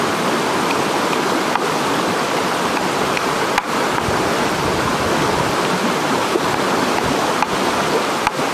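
Stream running steadily over rocks, with a wooden pestle pounding spices in a clay mortar: about six sharp knocks, irregularly spaced one to three seconds apart.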